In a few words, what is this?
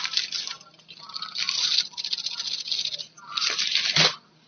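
plastic bag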